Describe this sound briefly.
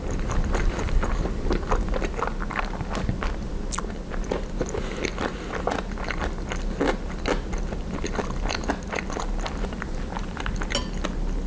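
A person chewing and biting poutine (fries with cheese curds and gravy), with many short, irregular mouth clicks over a steady low hum.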